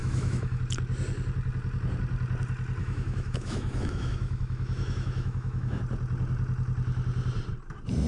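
Kawasaki Vulcan S 649 cc parallel-twin engine running steadily at low revs, with a couple of light knocks, then switched off about 8 seconds in.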